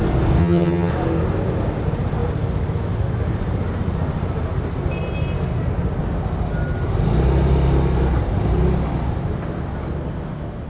Ln., Tonghua St., 大安區 - Around the corner
in a small alley, Just after the temple festival, traffic sound
Zoom H4n + Rode NT4
Taipei City, Taiwan, 13 February